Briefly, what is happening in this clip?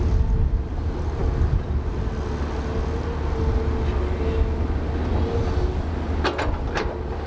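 Large crawler bulldozer at work: the diesel engine runs with a low rumble and a steady whine, and sharp metal clanks come at scattered moments, in small clusters.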